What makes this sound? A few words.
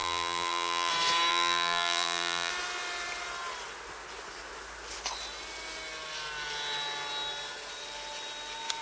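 rc plane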